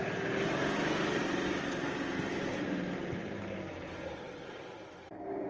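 Off-road Nissan Patrol's engine running steadily as the 4x4 crawls up a forest slope, easing slightly near the end before the sound cuts off abruptly.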